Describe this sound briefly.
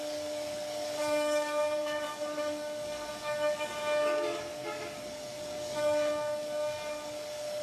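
CNC router spindle running with a steady whine as its bit carves a relief pattern into a wooden panel.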